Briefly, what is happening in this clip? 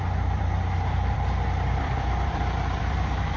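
Kenworth W990's Cummins X15 diesel engine idling steadily.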